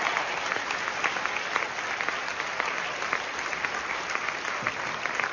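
Audience applauding, dense clapping that slowly tapers off.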